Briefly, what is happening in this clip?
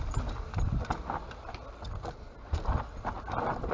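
Mountain bike descending a rough dirt trail: tyres rolling over dirt and roots, with the bike's chain and frame rattling and knocking over the bumps, and a few harder knocks.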